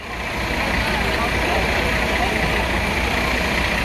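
A coach bus's engine idling with a steady low rumble, with people's voices faintly in the background.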